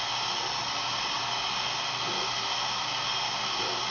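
Heat gun blowing hot air on a low setting, a steady rushing hiss with a faint motor hum, shrinking a clear plastic capsule onto a wine bottle's neck.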